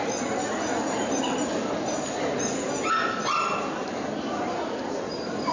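Poodles yipping with short high-pitched cries over the hum of a crowd in a large hall, with two louder yelps about halfway through.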